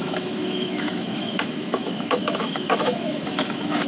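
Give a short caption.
Birds chirping in the background, with scattered clicks and taps as hands fasten small strobe lights and their nuts onto a scooter's plastic rear panel.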